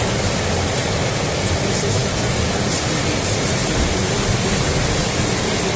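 Ocean surf breaking on a sandy beach: a steady rushing noise with no breaks, mixed with wind buffeting the microphone.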